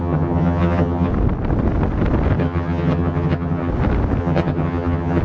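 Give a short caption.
Wind buffeting the microphone of a camera on a moving car, over the car's road and tyre noise: a loud, steady, low rumble with no letup.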